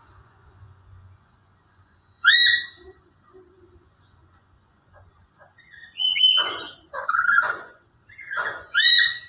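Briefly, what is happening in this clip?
Lory (nuri) giving short, shrill, rolling whistled calls in bouts, often three or four quick notes in a row.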